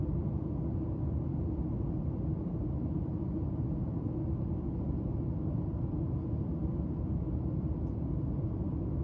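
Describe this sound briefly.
Steady cabin noise inside a Boeing 737-700 airliner in flight on approach: a constant low rush of airflow and engine hum with no changes.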